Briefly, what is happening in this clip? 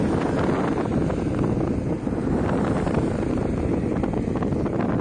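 Wind buffeting the microphone on a moving e-bike: a loud, steady rumble and hiss.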